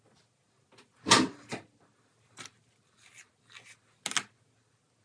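A few brief rustles and soft knocks from hands handling hair, the loudest about a second in.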